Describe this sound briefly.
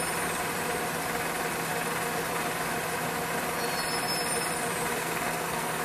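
Hattersley warping machine running steadily.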